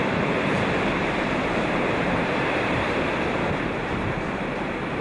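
Storm waves surging and breaking against a sea wall and sending spray over it: a steady, loud rush of surf, with wind buffeting the microphone.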